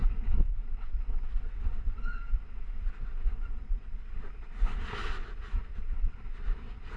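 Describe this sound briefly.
A Trek Rumblefish Pro full-suspension mountain bike riding dirt singletrack: a steady low rumble of tyres and trail vibration, with scattered knocks and rattles from the bike over bumps, heard through a chest-mounted action camera.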